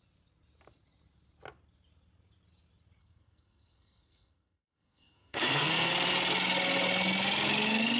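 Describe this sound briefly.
A few faint taps over near silence.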